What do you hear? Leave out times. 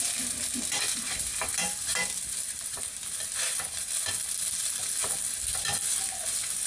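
Coated squid strips sizzling as they fry in a nonstick frying pan, with a steady high hiss. Metal tongs turning the pieces give scattered sharp clicks and taps against the pan.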